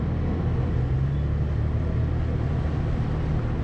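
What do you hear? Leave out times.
Toyota FJ Cruiser's 4.0-litre V6 running steadily at low revs while driving a rough dirt forest road. The engine pitch shifts a few times.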